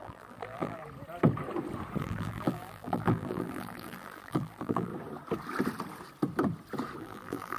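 Canoe paddling: a string of irregular paddle strokes, sharp splashes and knocks in the water.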